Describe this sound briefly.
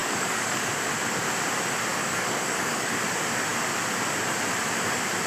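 Waterfall crashing into a pool: a steady, loud rush of falling water.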